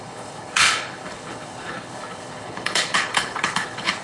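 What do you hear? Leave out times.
Small screwdriver working screws out of the underside of a ThinkPad X220 laptop.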